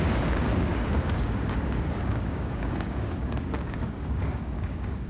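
Huge explosion and fireball: a loud, continuous rumble that slowly eases, with a few sharp cracks and pops in the middle.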